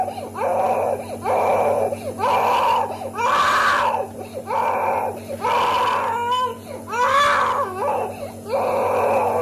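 Infant crying hard in repeated loud wails, about one a second, each rising and falling in pitch. A steady low hum runs underneath.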